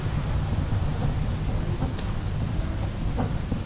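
Pen writing on a paper worksheet: faint scratching as letters are written out by hand, with a couple of light ticks of the pen tip on the page.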